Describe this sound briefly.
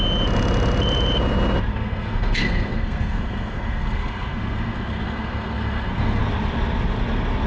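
Peterbilt semi truck's diesel engine running, in several cut-together clips of idling and driving.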